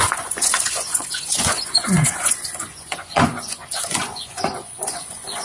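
Scattered knocks, scuffs and rustling from someone moving around inside a quail pen, with one sharp knock about three and a half seconds in.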